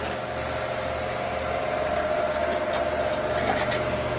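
HP Pavilion A1210N desktop PC running with its case open: a steady fan whir with a pulsing low hum and a thin whine over it, and a light click about three and a half seconds in.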